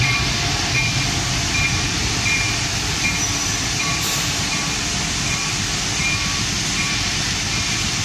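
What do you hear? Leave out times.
Diesel switcher locomotive running as it pulls away.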